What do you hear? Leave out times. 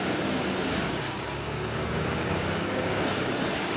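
Tree-removal machinery running steadily.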